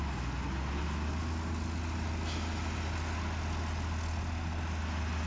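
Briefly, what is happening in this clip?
Heavy diesel engine of earthmoving machinery running steadily with a deep hum.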